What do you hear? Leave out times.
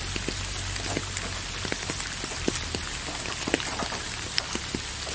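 Steady rain.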